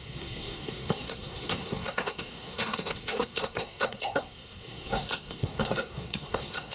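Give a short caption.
Metal spatula scraping and tapping against a wok as minced garlic fries in oil: a quick run of sharp scrapes and clicks over a sizzle.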